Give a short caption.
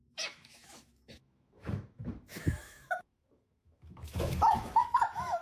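Pet animal calls: several short, separate cries.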